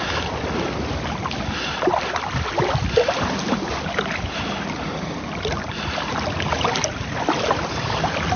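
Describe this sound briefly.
Beach ambience.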